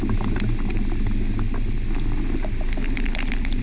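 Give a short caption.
Automatic car wash heard from inside the car: a steady machine drone with water spattering and the rotating brushes swishing over the bodywork, full of small crackles.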